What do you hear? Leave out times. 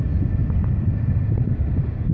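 Freight train's empty bulkhead flatcars rolling past below, a steady low rumble of steel wheels on rail.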